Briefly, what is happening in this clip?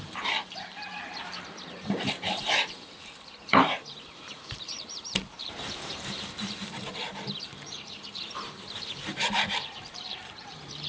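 Kitchen knife cutting raw fat on a wooden cutting board: quiet slicing and rustling broken by a few sharp knocks on the board.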